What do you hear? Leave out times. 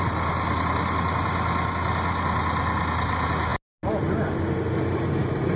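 John Deere tractor's diesel engine running steadily, heard from inside the cab.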